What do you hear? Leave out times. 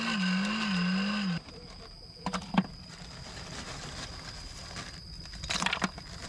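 Hand-cranked fire blower whining as it forces air under a coconut-shell fire, its pitch wavering up and down with each turn of the crank.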